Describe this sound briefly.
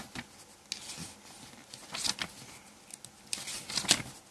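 Pages of a small paper booklet being turned by hand: irregular rustles and flicks of paper with short pauses between them.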